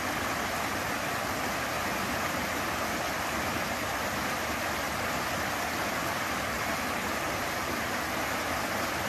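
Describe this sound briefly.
Water of a shallow rocky creek flowing over stones and a small cascade, a steady rushing.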